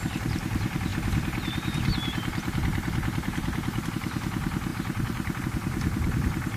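A vehicle engine idling steadily, with a low, even, rapid pulse. A bird's short whistled chirps come in about two seconds in.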